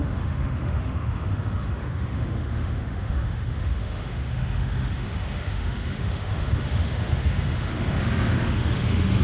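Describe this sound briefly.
Distant jet airliner on approach, a Boeing 737 MAX 8 with CFM LEAP-1B turbofans.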